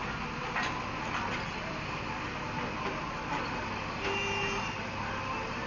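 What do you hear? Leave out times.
Diesel engine of a JCB backhoe loader running steadily under load while its backhoe arm works, with a few short knocks.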